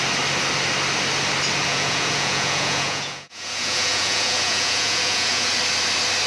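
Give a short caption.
Band sawmill machinery running steadily: an even motor hum under a continuous whir.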